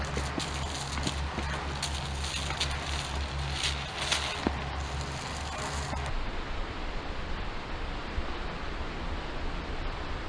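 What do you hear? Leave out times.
A small creek trickling over rocks.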